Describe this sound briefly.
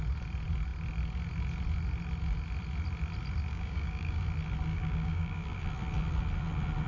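Wind rushing over a GoPro's microphone on a moving bicycle: a steady, loud low rumble that goes on without a break.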